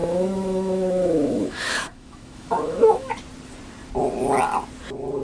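Shetland Sheepdog howling: one long drawn-out note of about two seconds that sags and fades at the end, followed by three shorter vocal sounds.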